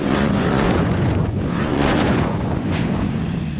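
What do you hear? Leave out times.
Yamaha dirt bike engine under hard riding, revs repeatedly rising and falling as the rider accelerates and backs off over rough trail.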